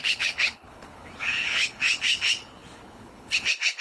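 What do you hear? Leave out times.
Eurasian magpies chattering.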